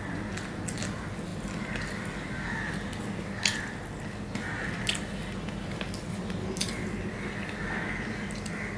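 Close-up eating sounds of a man chewing mouthfuls of rice and fried fish eaten by hand: wet chewing and lip smacks with many short sharp clicks, a few louder ones. A steady low hum runs underneath.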